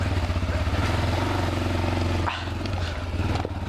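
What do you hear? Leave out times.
Honda 400EX quad's single-cylinder four-stroke engine running under way on a trail ride.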